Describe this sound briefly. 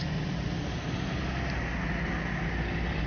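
City road traffic: cars and trucks driving past with a steady low engine rumble.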